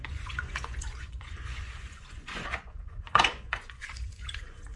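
Water dripping and light splashing with small metal clicks as rust-soaked steel nuts are handled in a bowl of citric acid solution. One sharper, louder knock comes about three and a half seconds in, over a low steady hum.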